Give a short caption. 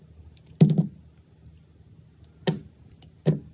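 Snap-off utility knife blade cutting through a clear soap block with heart-shaped pieces set in it.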